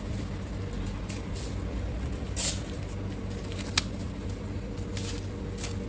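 Steady low rumble of commercial-kitchen background noise, with a few short clicks and rustles from a bamboo sushi rolling mat being pressed around a roll and lifted off it.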